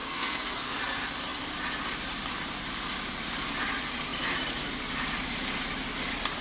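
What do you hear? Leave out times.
A loaded Mercedes-Benz Arocs timber truck drives slowly past, its diesel engine running steadily.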